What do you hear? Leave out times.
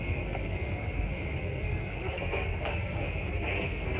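Steady low mechanical drone with a thin high whine from cargo-loading machinery at an airliner's cargo door.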